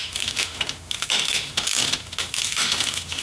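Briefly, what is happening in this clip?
Plastic display bezel of an MSI GL62M laptop being pried off by hand. Many irregular clicks and crackles come from the plastic flexing and the bottom adhesive strip letting go.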